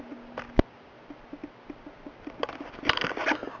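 Camera handling noise: a single sharp click about a second in, then faint scraping and small clicks, growing busier near the end.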